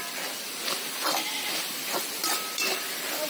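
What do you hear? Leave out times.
A steel ladle scraping and clinking against a metal kadai.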